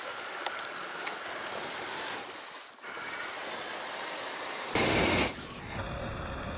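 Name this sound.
creek water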